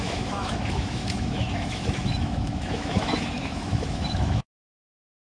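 Steady low outdoor rumble with faint voices over it, cut off abruptly to silence near the end.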